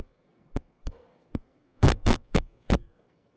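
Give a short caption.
Sharp knocks and clinks of Communion vessels being handled and set down on the altar while they are purified after Communion, about a dozen in irregular quick succession.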